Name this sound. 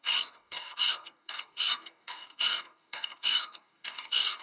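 file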